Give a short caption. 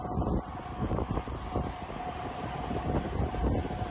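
Wind buffeting the microphone of a camera carried on a bicycle descending at speed, with a steady rumble of tyres on asphalt.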